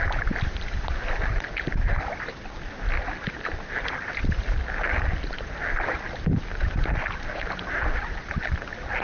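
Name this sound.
kayak paddle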